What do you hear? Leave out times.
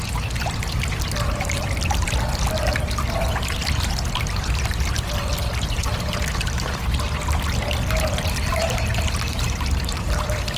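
Bubbler jet in a stone fountain bowl, water welling up and splashing back onto the surface of the basin in a steady trickling splash.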